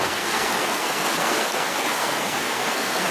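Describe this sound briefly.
Choppy lake water washing steadily onto a pebble beach in a strong wind, an even rushing noise.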